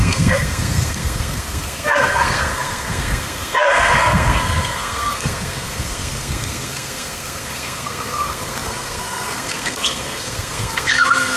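Two short barks about two seconds apart from a kelpie cross herding goats; the second is louder.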